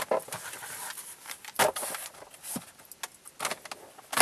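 Handling noise from a car's glove compartment: a run of small clicks, knocks and rustles as it is used and its lid pushed shut, with a few sharper clicks near the end.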